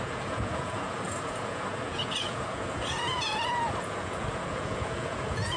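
A kitten mewing three times: a short high mew about two seconds in, a longer wavering mew around three seconds, and a brief rising mew near the end, over a steady background hiss.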